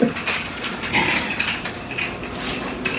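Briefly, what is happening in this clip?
A dog whining faintly, in a few short high whimpers.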